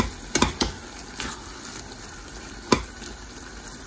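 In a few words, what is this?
stirring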